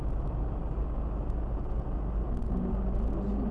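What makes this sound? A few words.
car driving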